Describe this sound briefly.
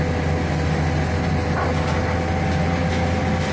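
Hydraulic excavator's diesel engine running steadily under load as it lifts a steel pipe slung from its bucket, with a constant whine over the low hum.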